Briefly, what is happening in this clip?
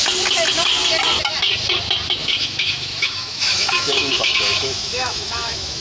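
Char koay teow frying in a wok: a steady sizzle with a metal spatula repeatedly scraping and clanking against the wok as the noodles are stir-fried.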